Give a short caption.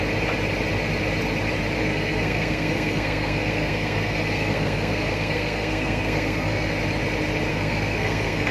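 Diesel engine of heavy lifting machinery idling steadily.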